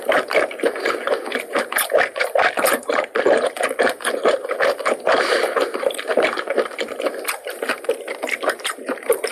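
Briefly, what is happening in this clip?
Close-miked chewing of cooked octopus and seasoned loach.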